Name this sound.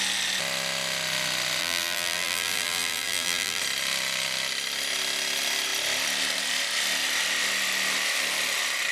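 reciprocating saw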